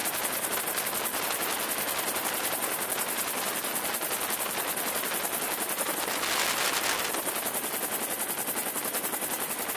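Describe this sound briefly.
Bell UH-1 "Huey" helicopter in flight, heard from aboard.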